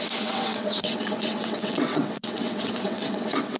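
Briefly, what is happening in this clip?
Kitchen food preparation on wooden cutting boards, over a steady low hum: rustling and scraping.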